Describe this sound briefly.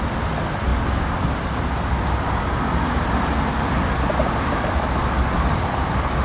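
BNSF diesel locomotive approaching slowly.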